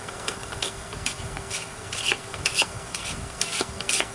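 Short, irregular rubbing and scraping strokes as old glue residue is worked off an RC helicopter's frame, over a faint steady hum.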